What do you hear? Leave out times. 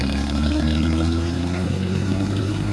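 Mahindra 265 DI tractor's three-cylinder diesel engine running steadily as the tractor drives along the road, heard from the driver's seat.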